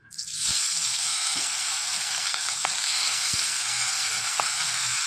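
Pieces of fish frying in hot oil in a kadai: a steady sizzle with occasional pops. It starts suddenly a moment in.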